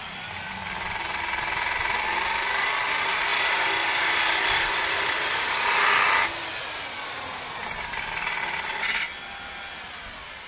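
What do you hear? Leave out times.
Electric hand drill fitted with an abrasive cut-off disc, grinding through an iron bracket.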